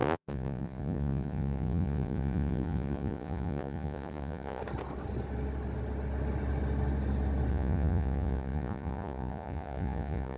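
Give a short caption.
Car engine running with road rumble as the vehicle drives along an unpaved track.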